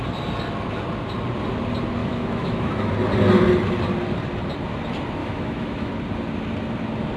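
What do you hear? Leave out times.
Intercity coach on the move.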